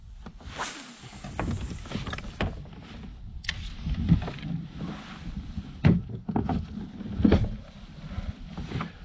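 Irregular knocks and bumps on a Nordmann Thunder fishing kayak, with a low wind rumble on the microphone; the loudest knocks come about halfway through and near the end.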